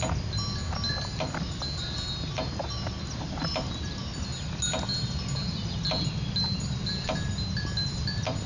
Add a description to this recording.
Nicht nur im Goißatäle, sondern auch im Sackental zwischen Sontbergen und Gerstetten kann man die wiederkäuenden Hornträger antreffen. heima®t - eine klangreise durch das stauferland, helfensteiner land und die region alb-donau